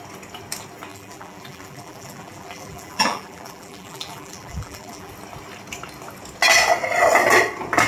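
A metal spoon clinks against an aluminium cooking pan a couple of times, then near the end an aluminium lid is set on the pan with a burst of clattering and scraping, metal on metal.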